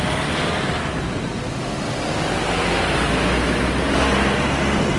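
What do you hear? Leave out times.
Road traffic: a line of cars and a van driving over the railway crossing one after another, each engine and its tyres swelling and fading as it passes close by.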